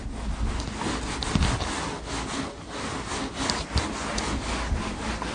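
Handwriting on a writing surface: a quick run of short scratching strokes, about three a second.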